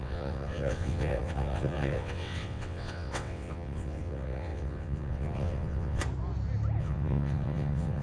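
Distant, indistinct voices of players and spectators calling across an open field over a steady low rumble, with two sharp clicks, one about three seconds in and another about five and a half seconds in.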